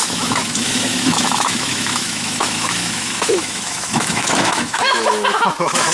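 Suzuki Samurai 4x4 engine running at low revs as it crawls over rocks, with sharp knocks and clacks from tyres and chassis striking rock about once a second. The engine revs up and down briefly about five seconds in.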